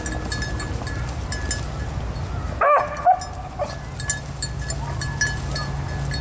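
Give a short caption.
A single beagle baying while running a rabbit.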